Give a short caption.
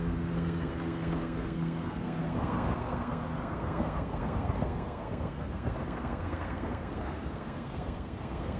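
Boat running fast on the water.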